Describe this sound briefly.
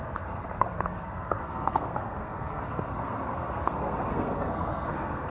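Pickleball paddles striking plastic balls: sharp, irregular pops, some louder than others, over a murmur of distant voices.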